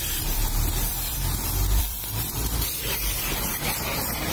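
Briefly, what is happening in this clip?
Pressure washer jet spraying water against a car's front bumper, grille and number plate, a steady hiss of water striking the body.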